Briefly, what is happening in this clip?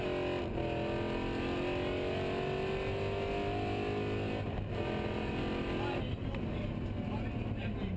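A BMW E36 rally car's V8 engine, heard from inside the cockpit and driven hard along a special stage. The engine repeatedly revs up in pitch, drops back at each gear change, and falls away where the car slows for bends.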